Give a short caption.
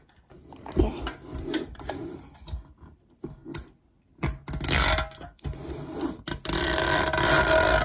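Perfume packaging being handled and opened: irregular rustling and crinkling with scattered clicks and scrapes, in several bursts separated by short pauses.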